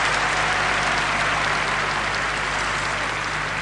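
Arena audience applauding steadily, easing off slightly toward the end.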